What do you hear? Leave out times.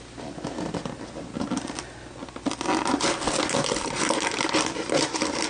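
A Lego set's cardboard box being opened by hand and its clear plastic bags of bricks handled and crinkled.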